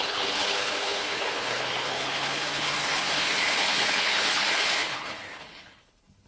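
Toshiba countertop blender motor running steadily, churning beetroot and water into juice; it winds down and stops about five to six seconds in.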